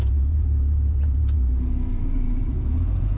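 John Deere 7700 tractor's diesel engine running steadily under load, heard from inside the cab as a loud, deep drone. It stops abruptly near the end, where a man's voice begins.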